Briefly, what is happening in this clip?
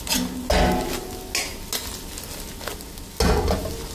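A metal ladle scraping and clinking irregularly against a steel wok as eggs are stirred and broken up, over a faint sizzle of the eggs frying in oil and melted butter on low heat.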